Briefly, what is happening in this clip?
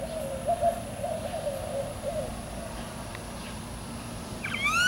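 Birds calling outdoors.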